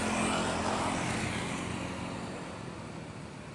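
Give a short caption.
Small petrol engine of a bamboo raft's long-shaft propeller rig running steadily.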